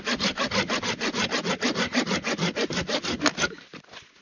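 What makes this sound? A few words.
hand saw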